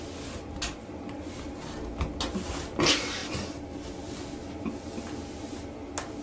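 A woven rag rug being dragged across a tile floor by a cat's paws from under a door: a few soft scrapes and taps, the loudest a short swish near the middle, over a steady low hum.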